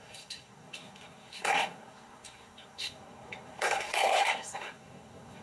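Aerosol can of spray mount adhesive hissing in two bursts, a brief one nearly two seconds in and a longer one about four seconds in, as a replacement nozzle tip is tried on the clogged can. Faint clicks of handling between the bursts.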